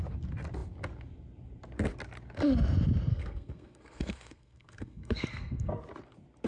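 Scattered light clicks and taps of hands and scissors working at a plastic doll box, trying to snip the rubber band that ties the doll to the packaging, with a short low vocal grunt about two and a half seconds in.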